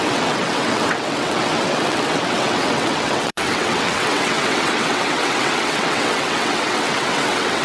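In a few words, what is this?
waterfall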